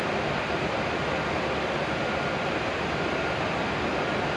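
Steady, unchanging whir and hum of a W7 series Shinkansen standing at the platform with its doors open, its onboard equipment running, mixed with the station's ambient noise.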